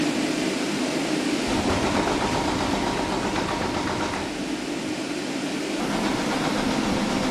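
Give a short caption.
Steady drone of food-processing machinery running, its tone changing abruptly several times.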